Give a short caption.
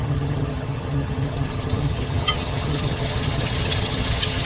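Flour-coated octopus tentacles sizzling as they are lowered into hot oil in a frying pan for deep-frying. The frying hiss starts faint and grows steadily louder as more pieces go into the oil.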